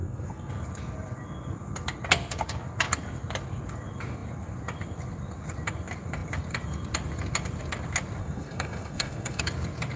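Irregular light metallic clicks and taps of a spark plug socket and extension being handled as a new spark plug is fitted, with one sharper click about two seconds in.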